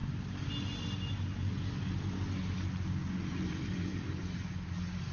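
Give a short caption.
A steady low rumble.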